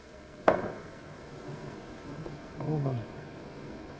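A steady buzzing hum with one sharp knock a little under a second in and a brief low hum of a voice near the three-second mark.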